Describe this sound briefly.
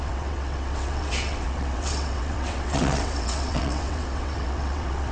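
Kittens playing on a hard floor.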